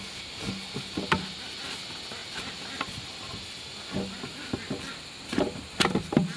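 Irregular wooden knocks and thuds as logs and bamboo poles are handled or struck during fence building: a few scattered knocks, then a louder cluster near the end, over a steady high hiss.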